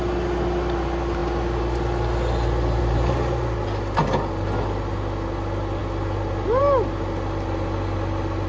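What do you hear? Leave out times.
Bobcat T190 compact track loader's diesel engine running steadily.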